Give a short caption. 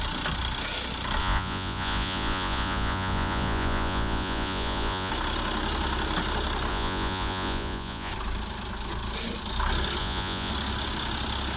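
Diesel engine of a FAP 4x4 logging truck running steadily while the truck works through mud on chained tyres, with three short hisses of compressed air along the way.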